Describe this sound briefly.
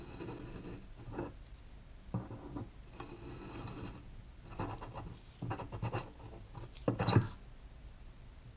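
Pliers with tape-wrapped jaws gripping and twisting a rusted brass wick-tube cap off a kerosene lamp: scattered small creaks, scrapes and clicks of corroded metal threads.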